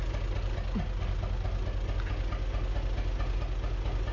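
U445 tractor's diesel engine idling steadily, a low even pulse throughout.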